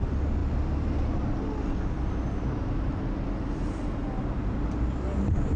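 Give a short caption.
Aston Martin Vanquish Zagato Shooting Brake's V12 engine running steadily at low speed as the car crawls past, with street traffic behind it.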